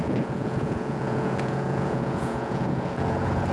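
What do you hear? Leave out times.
Fishing boat's engine running with a steady low drone, with a couple of light clicks on top.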